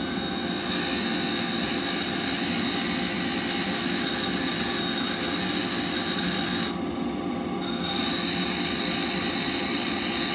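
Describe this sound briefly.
Bench grinder running steadily while a steel woodturning blade is ground against its white wheel, giving a harsh grinding hiss with sparks. The grinding noise drops out briefly a few times as the steel is lifted off the wheel, leaving the motor's hum.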